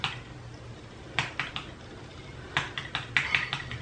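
Light taps on a small upturned plastic bottle of hair volume powder, shaking the powder out onto the hair roots. A pair of clicks at the start, three more about one and a half seconds in, and a quicker run of about six near the end.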